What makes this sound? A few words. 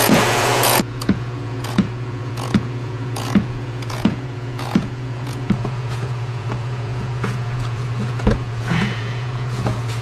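ratchet wrench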